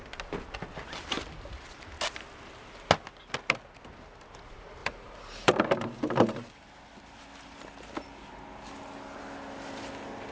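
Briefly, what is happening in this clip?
Plastic gear tote and dive gear being handled: scattered knocks and clunks as the box is set down and gear is lifted in and out.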